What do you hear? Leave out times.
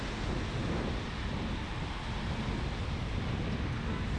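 Busy city street ambience: a steady wash of road traffic and tyre noise on wet pavement.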